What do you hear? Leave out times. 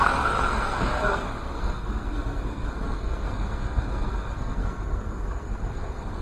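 Steady low rumble of a car's engine and tyres heard from inside the cabin as it creeps along in slow traffic.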